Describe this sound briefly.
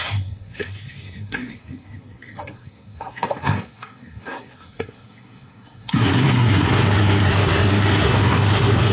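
A spoon clinking and scraping against cookware in many short strikes, as masala is moved into a mixer-grinder jar.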